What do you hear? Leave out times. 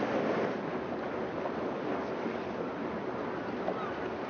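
Passenger ferry under way: a steady rush of wind and water along the hull, with the boat's engine running low underneath. The level shifts abruptly a few times.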